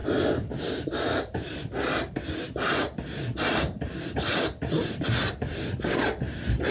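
A person blowing up a large 24-inch latex balloon by mouth: short, sharp breaths come in an even rhythm, roughly one a second, as he gasps in air between puffs into the balloon.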